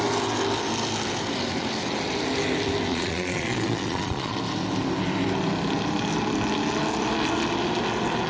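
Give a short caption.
A pack of vintage stock cars with V8 and inline-six engines lapping a short oval, the engine notes rising and falling over and over as the cars pass and go through the turns.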